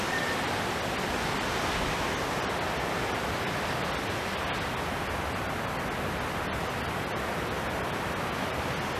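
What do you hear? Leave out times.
Strong wind over heavy sea surf: a steady rush of breaking waves.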